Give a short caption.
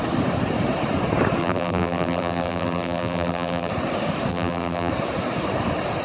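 Ocean surf washing and breaking in a steady rush, with wind buffeting the microphone.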